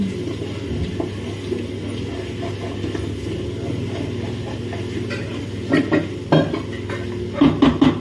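A metal ladle stirring mutton in a steel cooking pot, scraping around the pot. Sharp metal clanks come in a cluster from about five and a half seconds in, three quick ones just before the end the loudest, and one more near the end.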